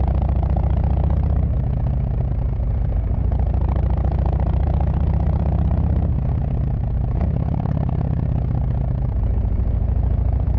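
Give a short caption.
Harley-Davidson Sport Glide's V-twin running through Screamin' Eagle Street Cannon mufflers under way, its deep exhaust note rising and falling with the throttle.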